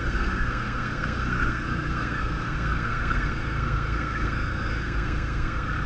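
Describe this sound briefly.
ATV engine running steadily at low speed while the machine crawls up a rough, rocky dirt trail, with a few knocks as it bounces over rocks.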